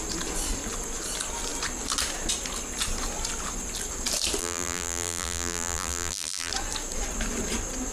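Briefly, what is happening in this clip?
Crisp fuchka (pani puri) shells cracking as they are broken open with the fingers and crunched while eating.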